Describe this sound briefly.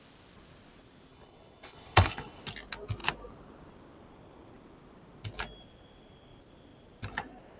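Computer keyboard keys tapped in short clusters of sharp clicks.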